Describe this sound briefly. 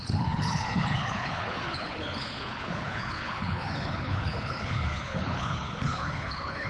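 Basketball game in a large indoor gym: a ball bouncing on the hardwood court, with players' and spectators' voices echoing through the hall.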